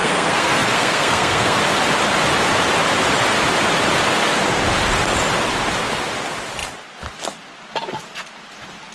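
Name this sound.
river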